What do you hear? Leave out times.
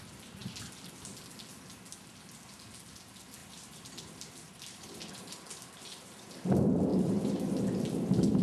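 Heavy rain falling steadily, with thunder.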